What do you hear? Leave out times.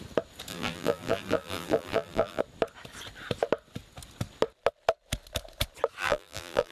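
Wooden pestle pounding in a wooden mortar.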